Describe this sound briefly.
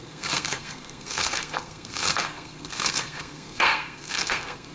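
Kitchen knife slicing through fresh spring onions on a bamboo cutting board.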